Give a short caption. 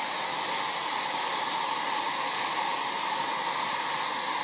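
A military jet's engines running on the ground.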